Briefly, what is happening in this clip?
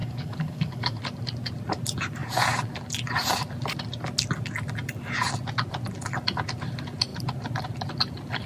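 Close-up chewing of spicy grilled pork intestines (gopchang), with wet mouth smacks and small clicks throughout.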